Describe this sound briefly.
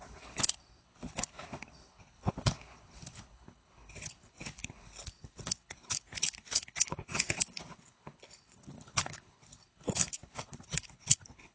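Knife blade shaving and whittling a wooden block into a tool handle: many short, irregular scraping cuts.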